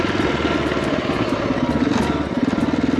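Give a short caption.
Adventure motorcycle engine running as the bike is ridden, its pitch rising and falling with the throttle.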